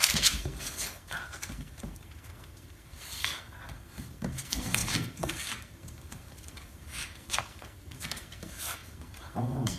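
An American Eskimo puppy and a Finnish Spitz playing tug of war over a toy: irregular scuffling and claw clicks on a vinyl floor, with a few short low growls about halfway through and again near the end.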